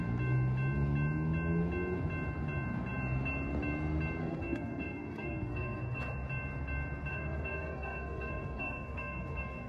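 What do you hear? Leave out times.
Train passing, its locomotive engine rising and falling in pitch.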